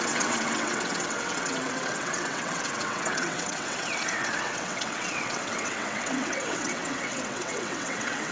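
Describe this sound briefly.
Chopped onion, ginger, garlic and cinnamon frying in hot coconut oil in a clay pot over a wood fire: a steady sizzling hiss with fine crackling.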